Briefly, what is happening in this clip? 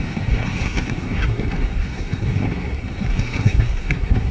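Paddling a Selway Fisher Wren canoe: a single-blade paddle dips and pulls through the water in repeated strokes, with splashing and water washing along the hull.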